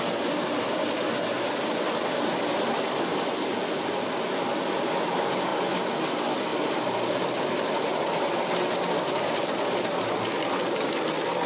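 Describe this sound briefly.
Plastic-film bag-making machinery running steadily.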